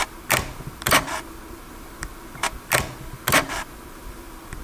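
Fujifilm X-T30 mechanical focal-plane shutter firing twice at a half-second exposure. Each release is a click, then a second click about half a second later with a short dragging rattle behind it. The owner takes that rattle for the whole shutter mechanism moving back to its resting position.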